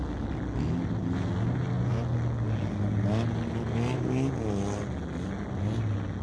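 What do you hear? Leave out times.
Banger racing car's engine running and being revved up and down as the car drives, heard from inside the car; the pitch rises and falls again and again.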